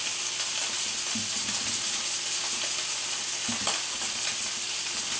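Beef short ribs searing in butter in a cast-iron skillet on high heat: a steady, hissing sizzle. A light knock comes about three and a half seconds in.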